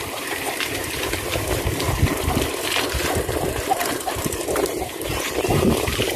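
Wind buffeting the microphone as an uneven low rumble, over outdoor background noise with a few faint ticks.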